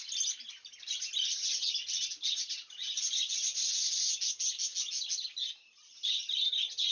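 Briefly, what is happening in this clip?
A flock of budgerigars chattering and warbling without pause, a dense mass of rapid, overlapping chirps.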